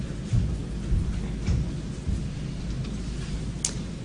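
Courtroom room noise while the jury files out: a steady low rumble with soft, irregular thumps and rustling from people moving, and one sharp click near the end.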